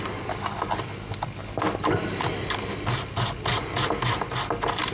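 Small screwdriver backing out the tiny screw on the plastic memory-bay cover of an Asus 1015B Eee PC netbook: irregular light clicks and scrapes, with the clearest clicks about one and a half to two seconds in.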